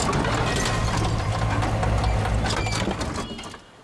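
A badly dented minivan driving up and coming to a stop: a low engine hum under a dense rattling clatter from its battered body, dying away about three seconds in as the van halts.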